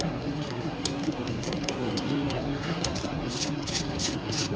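Ratchet wrench clicking as it turns the bolts of an Eaton truck transmission's front bearing cover plate: scattered clicks at first, then a quick, even run of about five a second near the end.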